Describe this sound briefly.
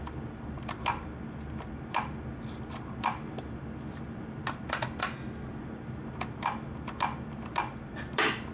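Praktica film SLR camera's mechanism clicking as it is worked by hand.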